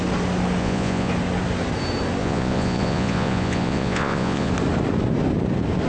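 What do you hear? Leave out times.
A ferry's engines running with a steady low drone and hum.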